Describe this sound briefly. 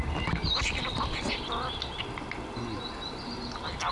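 Budgerigar chirping and chattering in short, scattered calls, with a few sharp clicks in between.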